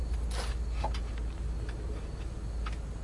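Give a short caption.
A steady low rumble with scattered sharp clicks and light taps of hand tools working on a stuck oil filter under a car.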